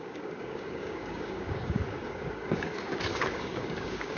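Cardboard shoe box and its paper packaging being handled, with crinkling and light knocks that grow busier in the second half, over a steady low hum.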